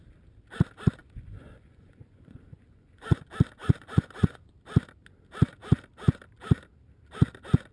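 Airsoft AK-style Krinkov rifle firing single shots: two quick shots, then, after a pause, a steady string of shots at about three a second.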